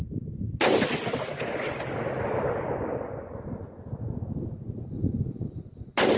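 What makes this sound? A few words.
rifle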